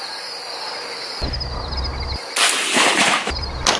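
A single loud shotgun shot, near the end, fired at incoming doves.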